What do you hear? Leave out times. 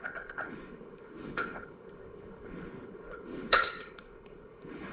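Small metal hardware on a ceiling light fixture's mounting (washers, nuts, crossbar and threaded rod) clinking and clicking as it is handled and fitted, in scattered sharp clinks, some loud, over a faint steady hum.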